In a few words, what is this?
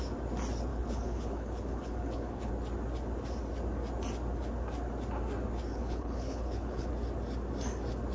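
toothbrush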